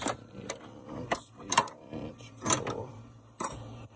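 Steel wrenches clinking against each other as they are handled and shifted in a toolbox drawer: a string of separate sharp metal clinks, a few of them ringing briefly.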